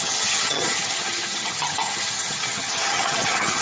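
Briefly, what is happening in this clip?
Onion, tomato and ground spice paste sizzling as they fry in mustard oil in a kadai, while a metal spatula stirs and scrapes through it, with frequent short clicks and scrapes of spatula on pan over the steady sizzle.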